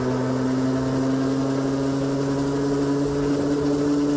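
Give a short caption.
Engine of a late-model Honda Gyro X (TD01) scooter, a two-stroke, running under way.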